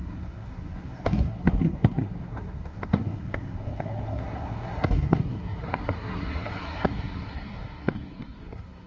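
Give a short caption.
Aerial fireworks shells bursting overhead in an irregular series of a dozen or more sharp bangs.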